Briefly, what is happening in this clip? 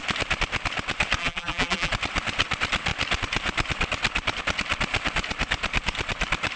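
16-horsepower Peter diesel engine running steadily with a fast, even knock as it drives a tube-well water pump, with water gushing hard from the 4-inch delivery pipe.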